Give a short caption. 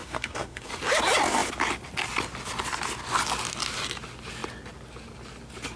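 Zipper of a small semi-hard microphone case being drawn open around the case in a run of short raspy strokes, thinning out to quieter handling and a few clicks as the case is opened.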